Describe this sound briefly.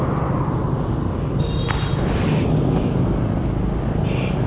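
Roadside traffic: motorbikes and other vehicles running past on the road.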